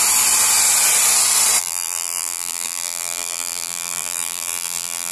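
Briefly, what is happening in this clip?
Electric stick blender with a whisk attachment running steadily, whisking egg yolks and condensed milk in a stainless steel bowl.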